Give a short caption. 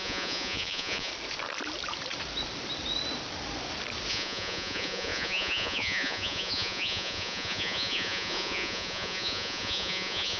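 Birds chirping and calling over a steady outdoor background hiss, with a few scattered clicks and low thumps.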